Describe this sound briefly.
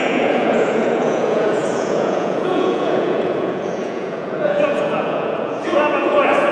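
Voices calling out across a reverberant indoor futsal hall.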